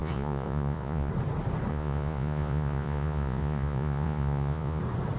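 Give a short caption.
Steady road and engine noise inside a Mazda's cabin while cruising at freeway speed, mostly a low rumble with a lighter hiss above it.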